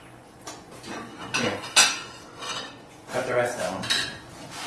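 Plates and cutlery clinking and knocking as cake slices are served onto plates. There are a handful of sharp clinks, some ringing briefly; the sharpest is about two seconds in, and a cluster of clatter follows a second or so later.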